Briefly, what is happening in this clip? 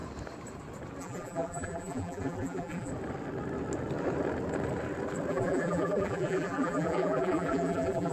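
Skateboard wheels rolling on rough, cracked asphalt, giving a continuous rumble with a faint hum that slowly grows louder.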